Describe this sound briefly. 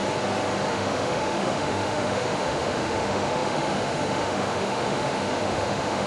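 Steady mechanical noise with a constant, unchanging hum, like a running machine or engine.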